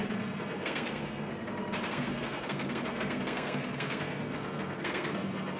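Loud, fast live drumming in dense rolls, the strikes coming in clumps about a second apart.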